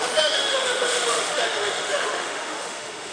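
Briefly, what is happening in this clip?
Voices calling out, unclear and without words the recogniser could catch, over the background of a sports hall.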